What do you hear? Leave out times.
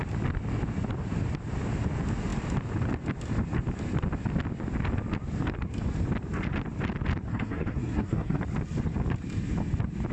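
Strong wind buffeting the microphone aboard a fast-moving boat, a steady low rumble with rushing water, broken by constant crackling where jacket fabric flaps against the mic.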